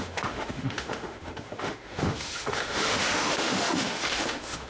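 Cardboard box being opened and a plastic Spirit Halloween toy proton pack lifted out of it: scattered knocks and scrapes, with a loud rustling scrape lasting about a second and a half from about three seconds in.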